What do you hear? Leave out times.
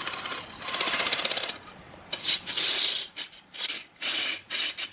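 A long-handled turning tool cuts into a large red-wood log spinning on a big wood lathe, making a scraping, tearing noise as shavings peel off.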